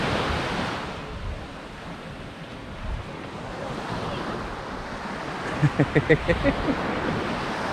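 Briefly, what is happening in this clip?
Small waves breaking and washing up a sandy beach, with wind on the microphone.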